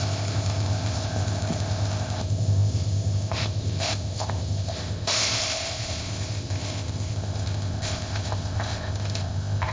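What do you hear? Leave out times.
Flatbread batter frying in a nonstick pan with a faint crackling sizzle, broken by a few short scrapes and taps of a silicone spatula against the pan. A steady low hum runs underneath.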